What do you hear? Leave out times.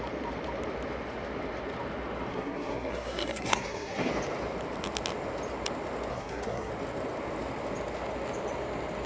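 VIA Rail passenger train running at speed, heard from inside the coach.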